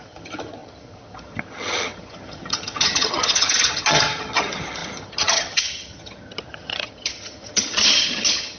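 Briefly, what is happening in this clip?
Pliers gripping and working a brake-pad retaining pin out of a BMW 340i's brake caliper: irregular metallic clicks and short scrapes, some with a brief ringing.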